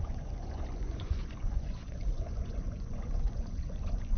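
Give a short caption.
Wind rumbling on the microphone, a steady low buffeting with faint hiss above it.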